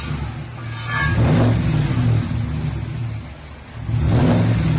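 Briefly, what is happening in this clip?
2020 Chevy Silverado Trail Boss exhaust fitted with a Magnaflow muffler in place of the factory muffler, rear resonators removed and stock up front.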